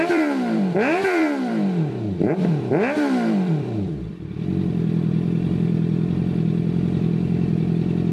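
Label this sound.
motorcycle exhaust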